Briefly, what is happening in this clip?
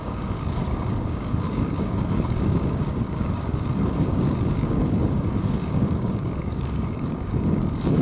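Loud, gusty wind buffeting on the microphone of a handlebar-mounted GoPro camera on a moving bicycle, with the rumble of the bike rolling over the road beneath it.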